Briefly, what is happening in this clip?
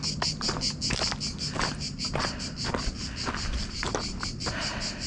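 Cicadas chirring in a fast, even pulse.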